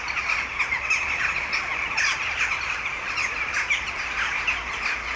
Lithuania, Utena, Crows in the evening
chattering city crows